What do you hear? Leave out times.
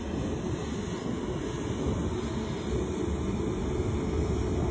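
Jet airliner engines running, a loud steady noise mixed with wind on the microphone.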